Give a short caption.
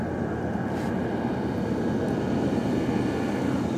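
Merlin ultralight's engine and propeller running as it comes in to land and rolls toward the microphone.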